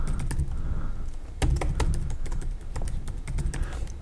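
Computer keyboard keys clicking in quick, irregular keystrokes as a password is typed in twice.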